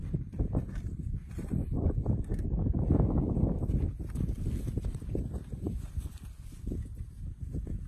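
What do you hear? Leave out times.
Soil being scooped and shaken through a trapper's mesh dirt sifter over a freshly bedded trap.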